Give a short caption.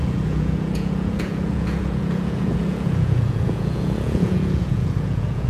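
Street traffic.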